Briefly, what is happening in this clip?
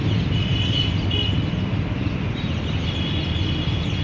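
A large flock of rose-ringed parakeets calling as it flies over: a dense, continuous chatter of many overlapping shrill calls, over a low steady background rumble.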